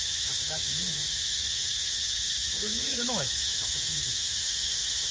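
A steady, high-pitched chorus of insects that runs without a break, with faint voice-like sounds rising and falling about half a second in and again about two and a half seconds in.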